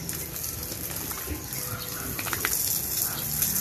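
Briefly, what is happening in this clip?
Water spraying steadily onto a native pig as it is bathed, an even hiss of spray and splashing.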